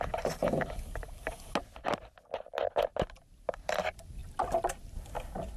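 Irregular close knocks, taps and rubbing as the action camera and its mount on a small outrigger boat are handled, over a low steady rumble of water and wind.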